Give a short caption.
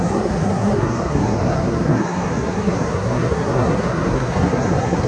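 Loud, steady rushing of whitewater around and into a rubber raft held surfing in a river hole, the rapid's roar unbroken throughout.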